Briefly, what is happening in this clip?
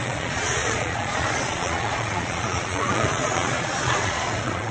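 Several 1/8-scale electric RC truggies racing on a dirt track, their motors whining and rising and falling in pitch with the throttle over a steady rushing noise.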